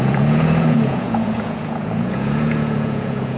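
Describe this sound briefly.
Lifted 2008 Toyota Tacoma 4x4 pickup driving past on a dirt track.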